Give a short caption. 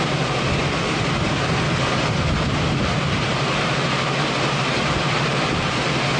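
Class 52 'Western' diesel-hydraulic locomotive, its twin Maybach engines running steadily, heard from an open carriage window.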